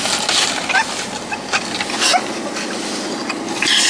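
A woman's stifled laughter behind her hand: a few short, faint squeaks and breathy bursts, with a slightly stronger one a little past the middle.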